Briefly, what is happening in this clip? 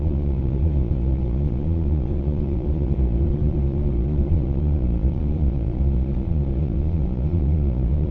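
Steady low rumble of a moving vehicle with a held hum.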